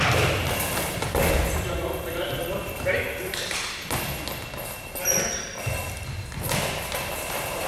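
A goalball, the heavy rubber ball with bells inside, hits the gym floor twice with heavy thuds about a quarter second and a second in, echoing in the hall, with voices around it.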